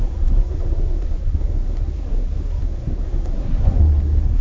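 Road noise inside a moving car's cabin, picked up by the dashcam microphone: a steady low rumble of tyres and engine at about 60 km/h, swelling briefly about four seconds in.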